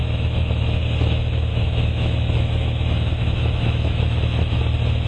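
Steady drone of a light aircraft's engine and propeller inside the cabin during a slow climb, a deep hum with airflow noise over it.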